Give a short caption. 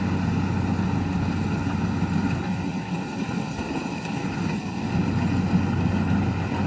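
Kubota DC-70 rice combine harvester running steadily as it cuts, its diesel engine and threshing gear humming and growing gradually louder as it comes closer.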